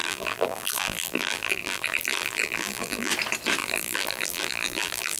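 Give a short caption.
Close-miked eating sounds: wet chewing, smacking and crunching of cheesy mi goreng noodles eaten on a hash brown, in quick, irregular bites.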